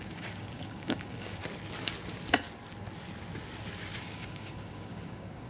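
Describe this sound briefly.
Clear plastic shrink-wrap being peeled off a cardboard product box and crumpled in the hands.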